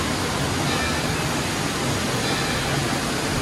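Steady rush of water pouring and splashing from an indoor water park's play structure, an even wash of noise in a large hall.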